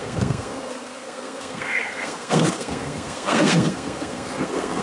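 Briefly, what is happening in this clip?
Honey bees buzzing steadily around comb being cut out of a hive. Several knocks from handling break in.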